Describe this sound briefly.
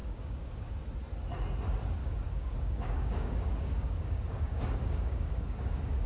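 Docklands Light Railway train running across the elevated viaduct overhead, a deep rumble that grows louder as it passes, with a few short clacks from the track, over steady road traffic.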